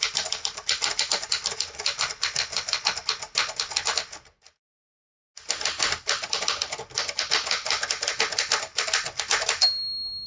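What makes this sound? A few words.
typewriter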